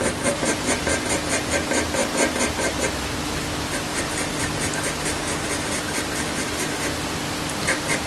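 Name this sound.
pencil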